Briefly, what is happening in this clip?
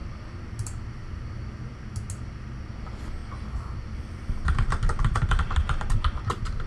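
Computer keyboard typing.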